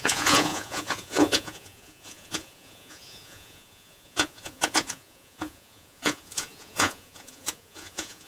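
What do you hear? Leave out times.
Side cutters snipping and nipping at the hard plastic of a cordless drill battery pack shell: scattered sharp clicks and snaps.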